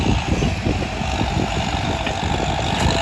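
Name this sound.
excavator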